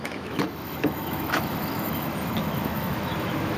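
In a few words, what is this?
car door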